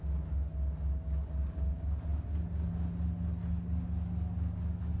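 Motorboat under way at speed: the engine runs with a steady low drone and an even, pulsing throb. About two seconds in, its tone steps up slightly as the boat gathers speed.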